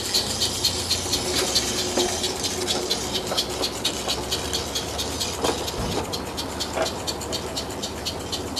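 A 16mm-scale garden railway locomotive hauling a train of wagons, giving a quick, even beat of about four or five a second that grows fainter as the train draws away, with a few faint knocks along the way.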